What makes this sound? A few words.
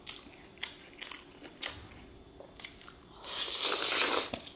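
noodle slurping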